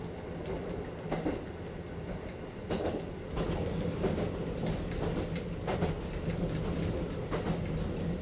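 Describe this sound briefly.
KiHa 40 diesel railcar under way, heard from inside the car: a steady low drone of the diesel engine and running gear.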